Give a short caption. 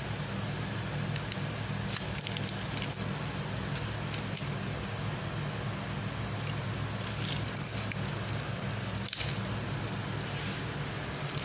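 A steady low hum with bursts of rustling and crackling several times, like plastic grocery bags being handled.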